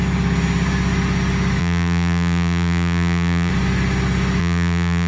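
The homemade mini crane's engine running steadily under load while the crane's hydraulics extend its telescopic boom.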